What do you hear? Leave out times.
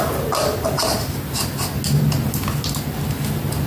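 Clicks, clinks and knocks of hands handling metal and plastic parts of an industrial sewing machine's servo motor and control box.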